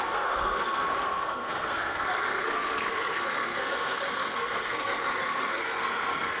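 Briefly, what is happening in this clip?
Electric motor and drivetrain of a scale RC Toyota 4Runner pickup whining as it drives, the pitch shifting with throttle over a steady hiss.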